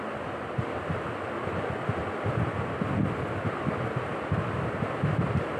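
Wind on the microphone: a steady hiss with irregular low thumps, and a short high hiss just before the end.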